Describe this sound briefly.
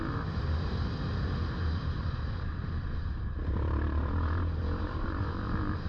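Motocross dirt bike engines running loudly and continuously.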